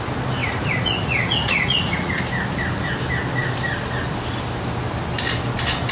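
A songbird sings a run of about a dozen quick downward-slurred chirps, about four a second, each a little lower than the last. A few light clicks follow near the end, over a low steady hum.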